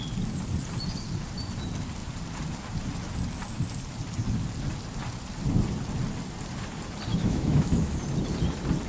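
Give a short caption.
Thunder rolling over steady rain.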